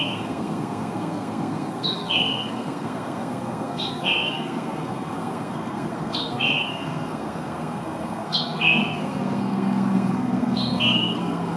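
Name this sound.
bird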